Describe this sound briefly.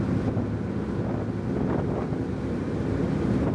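Motor launch under way: its engine runs steadily as a low drone, mixed with the rush of the wake and wind buffeting the microphone.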